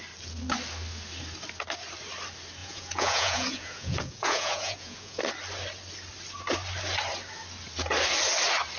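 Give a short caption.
Damp sand-and-cement mix squeezed and crumbled by hand: gritty crunching and rustling in several longer bursts, with short crackles of falling grains and lumps in between.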